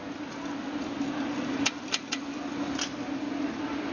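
Hawker-stall cooking noise: a steady low hum under a steady hiss, with a few sharp metal clanks about two and three seconds in, like a metal spatula on the flat griddle where fried carrot cake is frying.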